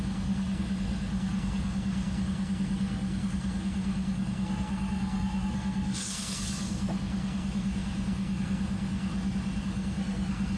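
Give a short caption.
Stationary Norfolk Southern diesel locomotive running with a strong steady hum.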